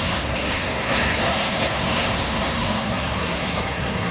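A Union Pacific freight train's last car rolling away on the rails: a steady low rumble of wheels with a hiss, easing slightly near the end. Under it the train's diesel locomotives are still heard working in the distance.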